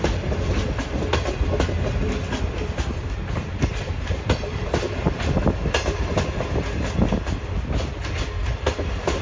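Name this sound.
train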